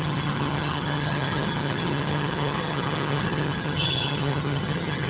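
Steady low background hum, like distant traffic or machinery, with a brief high-pitched chirp about four seconds in.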